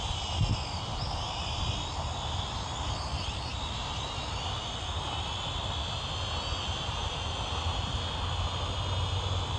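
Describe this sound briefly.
Small quadcopter drone's propellers whining, the pitch wavering up and down as it manoeuvres, over a low rumble.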